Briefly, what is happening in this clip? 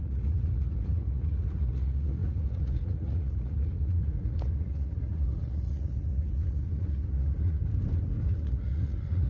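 Car driving slowly on a gravel dirt road, heard inside the cabin: a steady low rumble of tyres and engine with occasional small ticks.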